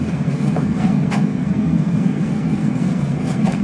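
A kitchen knife slicing tomatoes and tapping the wooden chopping board a few times, over a steady low hum from a running kitchen appliance.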